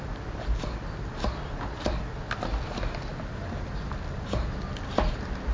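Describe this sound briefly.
Kitchen knife slicing jackfruit bulbs on a round wooden chopping board.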